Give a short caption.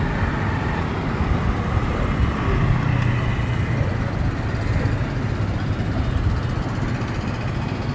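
Steady low rumble of distant engines at an airport.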